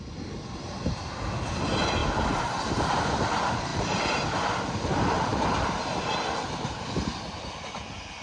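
Regio2n electric double-deck train passing. Its rolling noise swells over a couple of seconds, holds, then fades away, with wind buffeting the microphone underneath.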